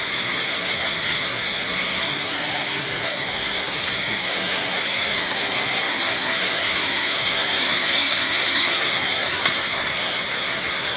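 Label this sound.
creek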